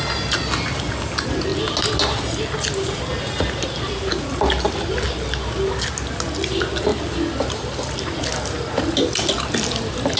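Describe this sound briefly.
Eating by hand at close range: chewing, with soft wet sounds of rice and curry being mixed by fingers on steel plates.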